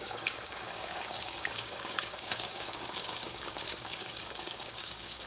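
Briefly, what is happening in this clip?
Beaten egg poured into hot oil in a wok, sizzling steadily with many small crackling pops as it sets into a thin omelette.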